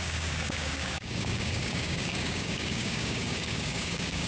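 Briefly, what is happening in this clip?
Heavy monsoon rain pouring onto paved ground and standing water, a steady hiss broken by three brief gaps.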